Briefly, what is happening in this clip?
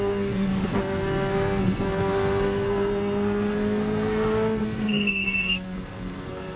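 Lotus Elise 111R's 1.8-litre Toyota four-cylinder, heard from inside the cockpit at full throttle.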